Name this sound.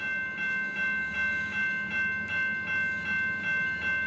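train horn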